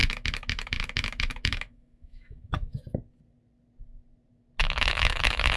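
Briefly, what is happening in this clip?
Fast typing on an Ajazz AC067 mechanical keyboard with CIY Asura tactile switches on an aluminium plate and dye-sub PBT Cherry-profile keycaps, close-miked.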